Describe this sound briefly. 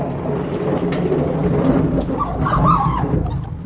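Vertical sliding chalkboard panels being pushed along their tracks.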